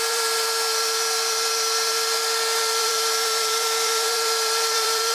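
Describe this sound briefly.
Router motor on a homemade wooden pantograph running at a steady high whine with several overtones, routing a test engraving in wood.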